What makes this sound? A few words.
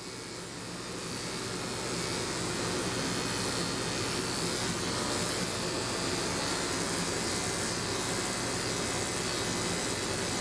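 hair clippers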